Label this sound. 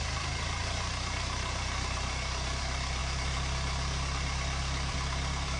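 tractor engine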